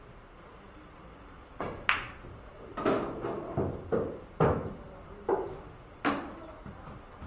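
Pool balls knocking together: an irregular series of about eight hard clacks over some four seconds, each ringing briefly.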